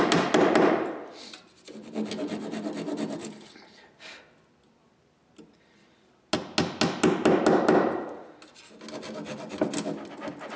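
Rapid light tapping in several bursts, with a quiet gap in the middle, as an eighth-inch dowel pin is driven through the holes of an aluminium fret-slotting template into a guitar neck.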